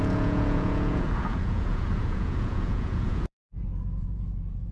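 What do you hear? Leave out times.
Dodge Charger Daytona 392's 6.4-litre HEMI V8 running: steady highway cruising.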